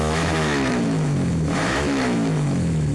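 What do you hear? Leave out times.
Honda CBR150R's single-cylinder four-stroke engine revved through a WRX GP-series full-system aftermarket exhaust with a round silencer, sounding very bassy. Throttle blips rise and fall in pitch.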